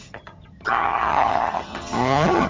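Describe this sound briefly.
Rubber chicken toy being squeezed: two long, honking, moo-like squawks, each starting with a rush of air.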